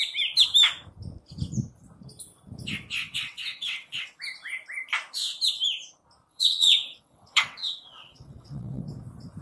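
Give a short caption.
Small birds chirping and calling in repeated phrases: quick chirps sliding down in pitch and short buzzy trills, with brief pauses between bursts.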